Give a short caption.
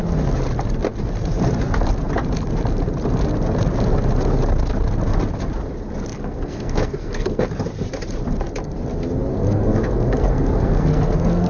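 Mitsubishi Mirage's engine revving up and falling back again and again as the car is driven hard through a cone course, heard from inside the cabin.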